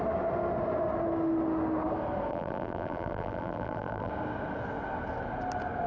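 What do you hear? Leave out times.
Toei 10-300 series subway car running, heard from inside the car: wheel and rail noise with an electric motor whine that slides down in pitch, growing gradually quieter as the train slows on its approach to a station.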